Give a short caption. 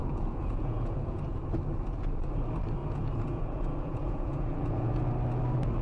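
Steady car engine and road noise heard from inside a car driven fast.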